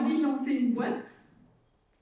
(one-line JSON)
{"title": "Centre, Ottignies-Louvain-la-Neuve, Belgique - Psychology course", "date": "2016-03-23 11:15:00", "description": "In the huge Socrate auditoire 41, a course of psychology, with to professors talking. Audience is dissipated.", "latitude": "50.67", "longitude": "4.61", "altitude": "117", "timezone": "Europe/Brussels"}